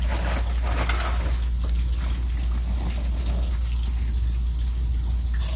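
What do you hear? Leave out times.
Crickets calling in a steady, continuous high-pitched chorus.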